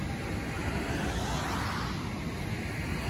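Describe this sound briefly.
Rough sea with heavy surf breaking on a rocky shore in stormy weather: a steady low rumble.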